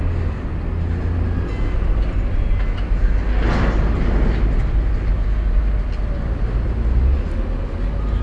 container harbour Köln Niehl, early evening harbour ambience, the scrapyard is quiet, workers have left. distant sounds of the container terminal vis-a-vis
(Sony PCM D50, DPA4060)